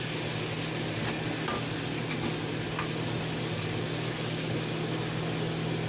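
Shrimp sizzling in a hot pan as they are scraped in from a frying pan and stirred with a silicone spatula. There are a few sharp knocks of pan and spatula, the loudest a little under one and a half seconds in, over a steady low hum.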